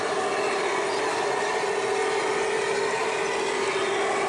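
A large-scale garden railroad model train passing close by, its streamlined passenger cars running on the track with a steady hum.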